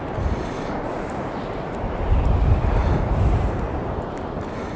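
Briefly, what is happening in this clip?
Rough surf breaking on a sand beach: a steady wash of waves from a worsening sea.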